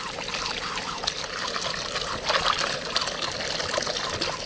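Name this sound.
running water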